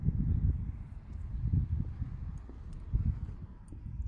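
Wind buffeting the phone's microphone: a low, irregular rumble.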